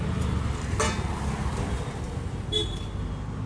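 Street traffic: a motor vehicle's engine running with a steady low hum, with a few short sharp clicks at about a second in and near three seconds.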